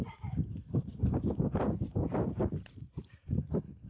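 Handling noise from a phone with its lens covered: loud scuffing and knocking against the microphone, in irregular thumps about three a second.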